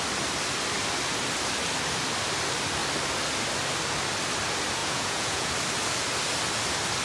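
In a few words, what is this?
ambient noise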